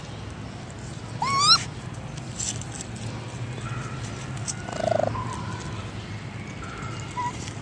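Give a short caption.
Baby raccoons giving short, high chirping cries.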